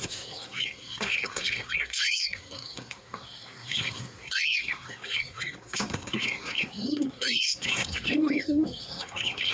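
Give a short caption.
Caged small parrots (budgerigars, cockatiels and a lovebird) chirping and chattering throughout in quick high calls.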